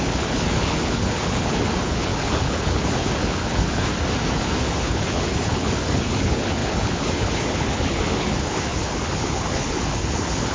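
Rhine Falls' white water crashing down right beside the listener: a loud, steady rush of falling water. It eases slightly about eight and a half seconds in.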